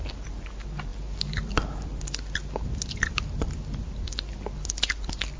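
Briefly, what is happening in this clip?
A steady stream of quick, irregular, crisp clicks and crunches, dense and unbroken, over a faint low hum.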